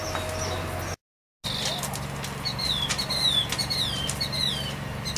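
Small birds chirping outdoors in quick, high, falling whistled notes, repeated many times, over a low steady hum. The sound drops out completely for a moment about a second in.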